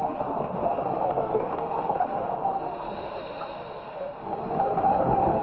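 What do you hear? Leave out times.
Scuba diver breathing through a regulator underwater.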